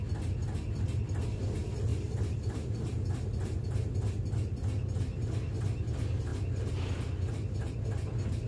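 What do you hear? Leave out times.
Steady low drone of a lube truck's engine and oil-dispensing pump system running while oil is pumped to an outlet, with a fast, even pulsing over it.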